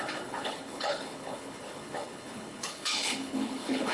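Brass argon regulator being screwed by hand onto a gas cylinder's valve: small metallic clicks and taps of the fitting and handling, with a louder knock about three seconds in and another at the end.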